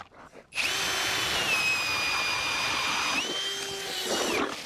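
Power ice auger boring a hole through lake ice. The motor starts about a second in and runs with a steady whine that dips a little in pitch under load, rises again near the end, then stops.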